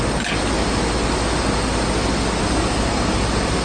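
River water rushing steadily, an even noise with a faint steady high tone over it. A brief louder burst comes about half a second in.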